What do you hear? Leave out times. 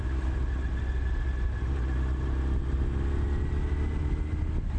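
Motorcycle engine running under way with wind noise; its pitch dips and rises a few times as the speed changes.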